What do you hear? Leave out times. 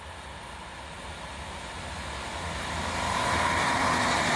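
Freight train of covered hopper wagons and tank wagons passing on the rails.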